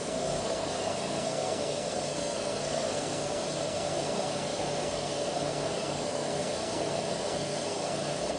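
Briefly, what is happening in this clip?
Metal cutting torch burning through the sheet-steel wall of an oil tank: a loud, steady hiss.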